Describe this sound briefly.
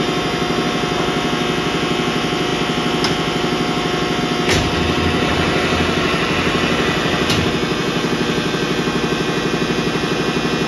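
Hardinge HC chucker lathe running under power.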